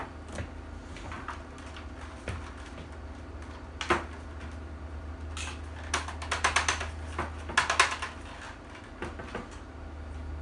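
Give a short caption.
Hard plastic rifle parts and tools clicking and knocking as a replica pulse rifle is taken apart.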